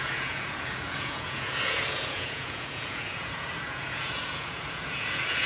Poznan, balcony - tv tower maintenance
two workers power-washing and sanding a tv tower 300 meters away from the balcony. pressured hiss blows out around the district.
29 May 2014, ~09:00